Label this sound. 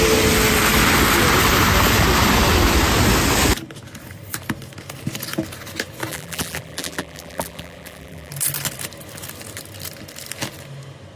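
rain, plastic bag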